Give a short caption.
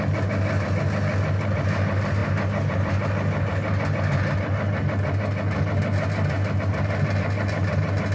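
Electric meat grinder running steadily, its motor giving an even low hum.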